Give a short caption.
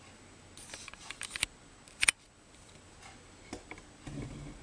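Sharp plastic clicks and knocks from a PlayStation 3 controller being handled.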